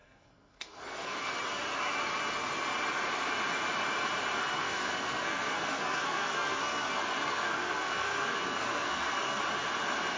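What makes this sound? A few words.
hairdryer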